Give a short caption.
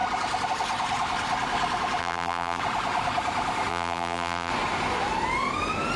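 Emergency vehicle siren, loud.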